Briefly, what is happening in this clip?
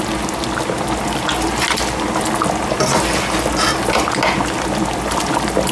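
Pot of thick pumpkin-and-beef soup boiling, bubbling steadily with scattered small pops.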